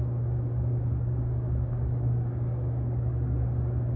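Steady low hum with a faint hiss of room noise; nothing else happens.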